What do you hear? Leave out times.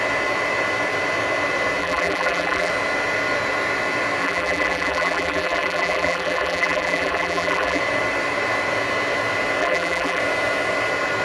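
Craft heat embossing gun blowing steadily, a continuous fan rush with a steady high whine, as it melts gold embossing powder on a stamped card.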